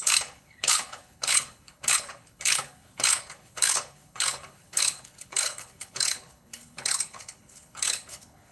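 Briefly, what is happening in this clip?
Socket ratchet wrench turning out an exhaust clamp bolt on a motorcycle.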